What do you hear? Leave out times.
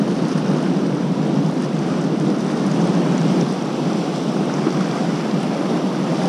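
Steady rush of river water flowing below a dam spillway, an even, unbroken noise.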